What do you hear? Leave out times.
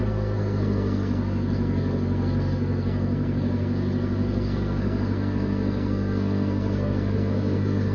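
1995 Honda Civic EG3's D13B2 carbureted four-cylinder engine running at a steady fast idle just after a cold start, heard from inside the cabin.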